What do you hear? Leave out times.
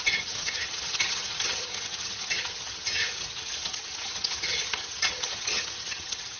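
Chopped ginger and green chillies sizzling in hot oil on a flat iron tawa. A metal spatula stirs and scrapes them across the griddle.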